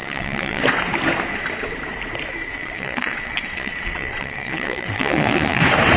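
Water sloshing and splashing as swimmers move their arms in a swimming pool, faint at first and growing louder about five seconds in.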